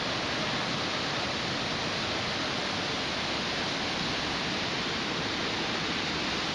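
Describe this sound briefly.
Flash-flooded river rushing below a bridge: a steady, loud noise of fast-moving floodwater.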